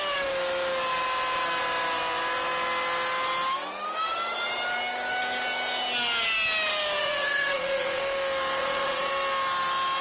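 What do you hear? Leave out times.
Triton 180 mm electric hand planer running and cutting a hardwood slab pass after pass.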